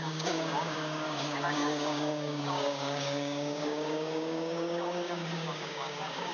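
Race car engine running hard during a hillclimb run, heard across the valley. Its note holds steady, climbs slightly, then drops away about five and a half seconds in, with spectators' voices over it. The sound cuts off abruptly just before the end.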